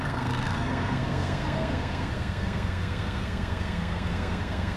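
Royal Enfield Interceptor 650's parallel-twin engine idling steadily.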